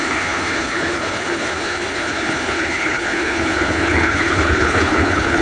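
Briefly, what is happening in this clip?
Electric locomotive and a long train of freight tank wagons passing by on the rails.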